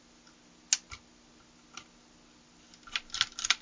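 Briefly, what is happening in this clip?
Small sharp clicks and taps of jumper wires being pushed into breadboard holes and development-board header pins.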